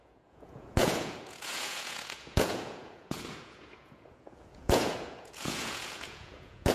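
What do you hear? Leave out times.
Aerial fireworks bursting overhead.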